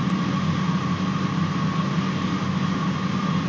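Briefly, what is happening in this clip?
Steady background hum and hiss, a low hum with a fainter, higher steady tone above it, unchanging throughout with no distinct events.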